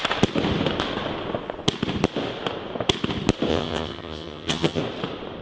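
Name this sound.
firework battery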